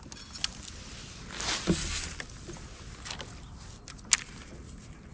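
Gear being handled aboard a fishing kayak: a sharp thump about two seconds in and a few light clicks, over a steady low rumble of wind on the microphone.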